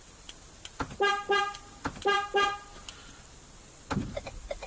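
Two pairs of short beeps as the remote starter is triggered, followed about a second and a half later by a knock and a run of small clicks. A low rumble then begins near the end as the Ford Fusion starts up.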